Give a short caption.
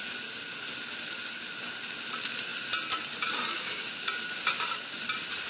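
Food sizzling steadily on a hot teppanyaki griddle.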